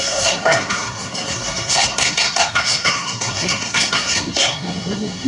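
A metal spatula stirring and scraping in a black frying pan, a quick run of ringing metallic clinks and taps that stops near the end.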